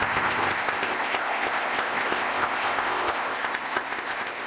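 Large audience applauding steadily after a speech, a dense patter of many hands clapping.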